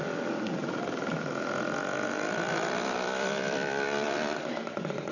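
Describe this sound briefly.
A loud engine running steadily.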